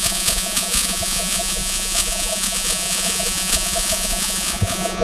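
Air-driven mist coolant sprayer hissing at the drill on a vertical milling machine, over the steady hum of the spindle motor; the hiss cuts off about four and a half seconds in.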